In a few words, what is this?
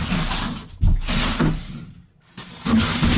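packing material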